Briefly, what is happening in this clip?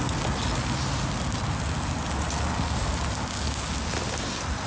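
Barbecue grill sizzling with chicken and corn on it: a steady hiss with scattered sharp crackles.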